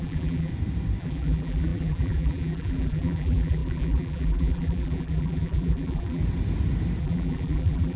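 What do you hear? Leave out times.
Steady low rumble of an Airbus A320-200's engines and rushing air, heard inside the passenger cabin during the approach, with a few faint steady hums above it.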